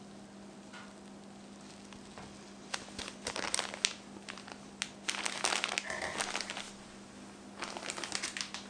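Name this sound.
plastic bag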